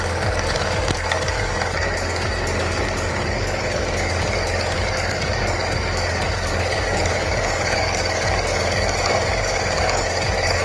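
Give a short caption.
Milling machine end mill cutting into a D6 tool steel blank: a steady machining noise with an even low pulsing rhythm throughout.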